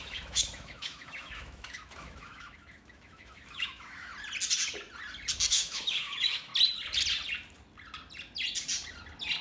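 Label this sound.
budgerigar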